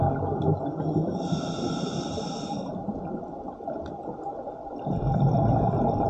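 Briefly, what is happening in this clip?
Scuba diver breathing through an open-circuit regulator underwater.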